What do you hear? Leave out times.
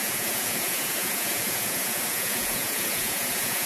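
Steady, even hiss of water noise with no distinct events.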